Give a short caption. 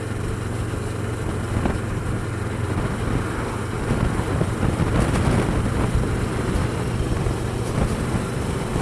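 Kawasaki Versys 650's parallel-twin engine running at a steady cruise, heard from on the bike, with wind rushing over the microphone.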